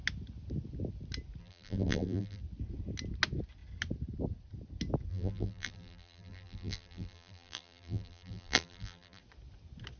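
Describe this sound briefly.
Hand ratcheting pipe cutter working through a 2-inch pipe.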